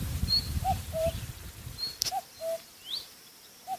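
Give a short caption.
A bird repeating a low two-note call.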